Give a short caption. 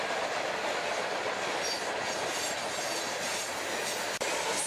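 BNSF freight train of open-top hopper cars rolling past at steady speed: a continuous, fairly loud noise of steel wheels on the rails, with occasional clicks as wheels cross rail joints.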